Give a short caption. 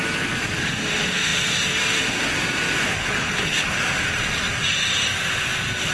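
Honda CBR600RR's inline-four engine running at sustained road speed, its note holding fairly steady and dipping and rising slightly with the throttle, under heavy wind noise on the microphone.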